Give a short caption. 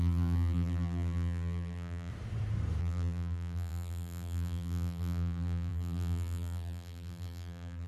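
Motorcycle engines revving, the pitch swooping up and down again and again.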